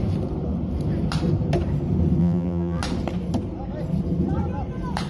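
Paintball markers firing: about five sharp pops at irregular spacing, the loudest near the end, over a low background murmur.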